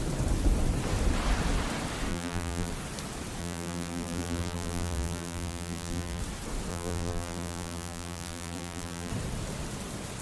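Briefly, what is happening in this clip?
Thunderstorm: steady rain with thunder.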